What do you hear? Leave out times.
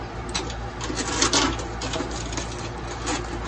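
Handling noise from fitting a PC power supply and its bundled power cables into a computer case: irregular bursts of rustling, light knocks and scrapes, with a low steady hum underneath.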